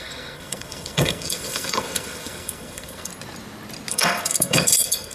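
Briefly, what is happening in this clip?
Metal clinking and clanking as an iron lock on a wooden door is worked by hand with a metal tool. The clinks are scattered.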